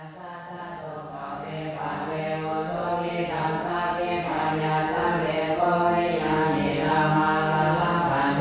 Luang Prabang, Wat Mai, Ceremony
Short extract, longer recordings coming soon.
Luang Prabang, Laos, 20 April 2009, 18:00